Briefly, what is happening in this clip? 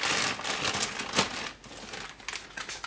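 Thin plastic bag crinkling and rustling in irregular bursts as it is handled and opened to unwrap a new part.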